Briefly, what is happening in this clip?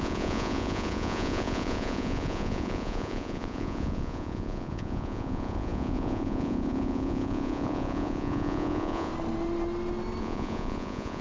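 Race car engine heard onboard under hard track driving, running loudly and steadily.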